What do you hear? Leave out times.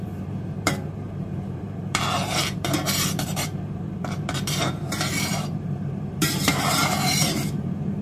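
Slotted metal spoon stirring milk in a stainless-steel saucepan, clinking and scraping against the pan.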